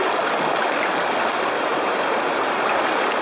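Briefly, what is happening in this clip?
Steady rushing of river water through a shallow riffle around a kayak.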